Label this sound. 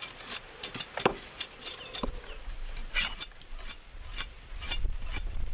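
machete scraping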